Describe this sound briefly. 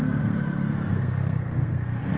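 Motorcycle engine running steadily while riding.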